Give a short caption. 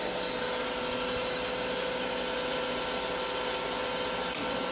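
Lathe spindle running steadily at 1,000 rpm with a constant whine, while a CBN insert takes a light turning cut along a solid tungsten carbide end mill shank.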